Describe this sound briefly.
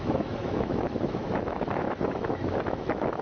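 Heavy wind buffeting on the microphone of a camera riding in a moving vehicle, over the engine and road noise of a military convoy.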